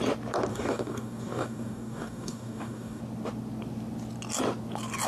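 Someone biting into and chewing light, crunchy choco churro-flavoured Turtle Chips in scattered crunches, the sharpest about half a second in and about four and a half seconds in.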